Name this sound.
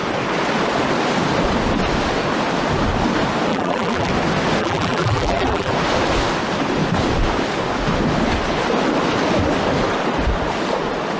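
river rapids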